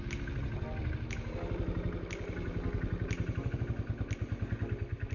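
Motorcycle engine running as the bike rides slowly, a rapid even low thudding pulse throughout. A sharp tick recurs about once a second over it.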